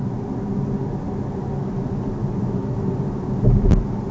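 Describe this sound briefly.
Steady road and tyre noise heard inside the cabin of a Tesla Model S Performance driving at road speed, with no engine sound from the electric drive.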